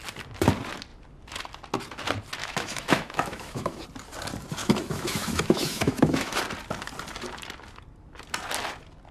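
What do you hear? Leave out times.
Cardboard boxes and crinkly packaging being rummaged through by hand: rustling, crinkling and scraping of cardboard, with small knocks, in irregular bursts separated by short pauses.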